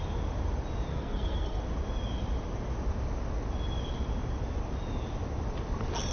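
Outdoor ambience: faint short high chirps repeat about once a second over a steady low rumble. About five and a half seconds in, a rustling handling noise starts.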